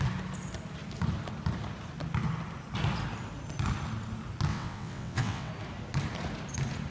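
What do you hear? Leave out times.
A basketball bouncing on a hard indoor court floor.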